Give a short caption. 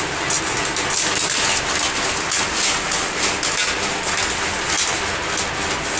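Brown paper mailer bag crinkling and rustling as it is cut open with scissors and handled, in irregular sharp crackles over a steady hiss.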